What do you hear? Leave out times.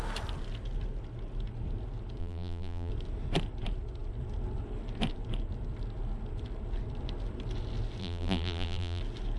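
Low rumble of wind buffeting and tyre noise picked up by a GoPro riding on a bicycle along a paved path, with scattered clicks and rattles from the bike.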